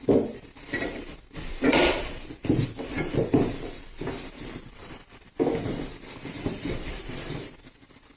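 Lidded canning jars of milk knocking and clinking as they are handled and set down into a cooler: a series of irregular knocks and clatters, the loudest about one and a half seconds in.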